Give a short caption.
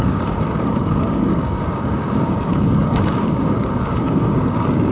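Steady rumble of wind and road vibration picked up by a handlebar-mounted GoPro Hero 2 on a bicycle rolling along asphalt, with a few faint clicks.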